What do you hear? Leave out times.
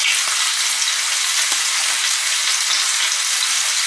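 Meat sizzling steadily in a frying pan, with a few knocks from the cooking.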